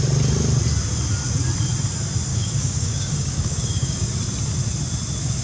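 Steady low rumble with an even hiss of outdoor background noise, with a few faint, short high-pitched peeps.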